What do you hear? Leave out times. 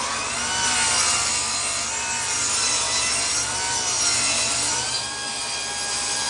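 Electric saw ripping soaking-wet treated lumber, its motor pitch wavering up and down as it labours in the cut.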